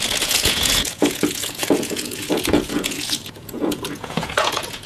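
A clear plastic packaging bag crinkling and rustling in the hands while a cable is handled, with scattered light clicks.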